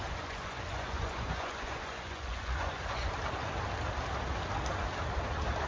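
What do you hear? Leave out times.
Steady rain falling: an even hiss with scattered drop ticks and a low rumble beneath.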